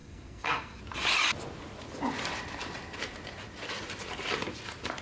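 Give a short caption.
Belt grinder running steadily with a small steel fitting held against the belt.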